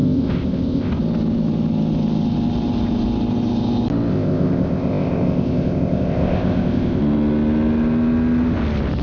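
Yamaha sport motorcycle's engine running at highway speed, heard from the rider's seat. About halfway through its note breaks with a short click and steps, then the revs climb slowly before dropping off near the end.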